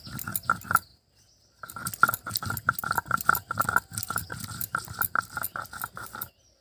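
A stone muller is rubbed back and forth on a flat stone grinding slab (shil-nora), grinding ginger and cumin into a paste. It makes a quick run of gritty scraping strokes, several a second, that stops briefly about half a second in and again near the end.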